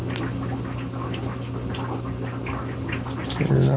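Steady low hum of a small aquarium filter running, with faint light ticks of water over it. A man's voice starts speaking near the end.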